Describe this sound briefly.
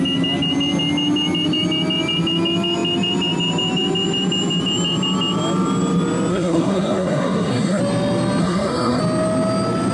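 Bell 206 JetRanger III's Allison 250 turbine lighting off and spooling up during engine start, heard from inside the cockpit: several whines climb steadily in pitch as the engine and rotor gain speed.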